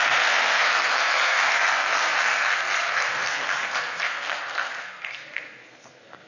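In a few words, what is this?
applause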